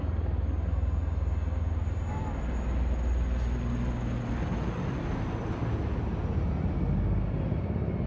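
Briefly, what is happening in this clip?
Engines of military parade machinery passing: a steady, loud low drone that swells and fades.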